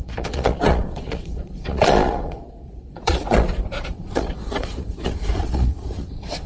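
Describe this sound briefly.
Car rear seatback being unlatched and folded down: a run of clicks, knocks and rustling handling noise.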